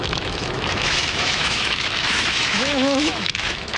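Sea surf washing in, a loud hissing and crackling rush that builds about a second in and eases near the end, with a short vocal sound about three seconds in.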